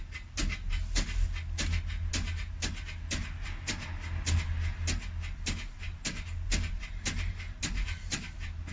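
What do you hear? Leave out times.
Nissan X-Trail failing to start on a drained battery.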